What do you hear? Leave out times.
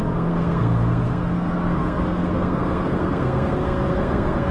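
Mini Cooper S R56's turbocharged 1.6-litre four-cylinder engine heard from inside the cabin, driven hard on track, with road and wind noise.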